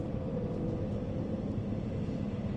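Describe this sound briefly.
Berlin S-Bahn class 484 electric multiple unit heard from inside the carriage while running.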